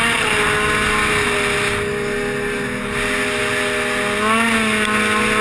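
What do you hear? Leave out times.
Snowmobile engine running under way, its pitch rising and falling with the throttle.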